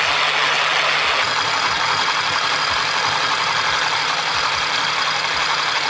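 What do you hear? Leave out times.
Electric hand blender with a whisk attachment running steadily, whipping coffee, sugar and hot water into a froth in a glass jug.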